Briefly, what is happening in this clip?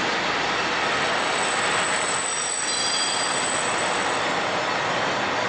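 Dm7 diesel railcar rolling slowly along a station platform track.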